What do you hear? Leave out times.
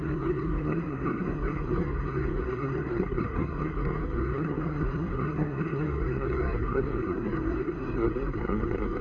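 Honda TRX450R quad's single-cylinder four-stroke engine running while the quad is ridden, its pitch rising and falling with the throttle.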